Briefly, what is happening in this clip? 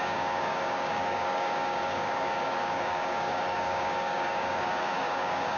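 The V16 two-stroke EMD 567 diesel engine of a Nohab M61 locomotive running steadily under power, heard loud from inside its engine room, with a steady whine over the engine noise.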